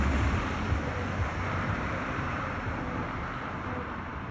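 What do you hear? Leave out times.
A car driving past close by and on down the street.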